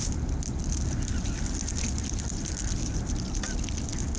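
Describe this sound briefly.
Canada geese feeding in the shallows at the water's edge: scattered small splashes and clicks from their paddling and dabbling, over a steady low rumble.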